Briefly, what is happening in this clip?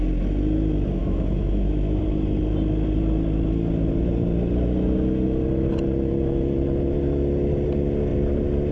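Vehicle engine running on the move.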